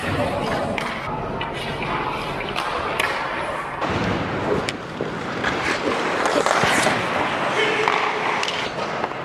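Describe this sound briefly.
Ice hockey play in an indoor arena: skate blades scraping on the ice, with sticks and the puck clacking and several sharp knocks scattered through.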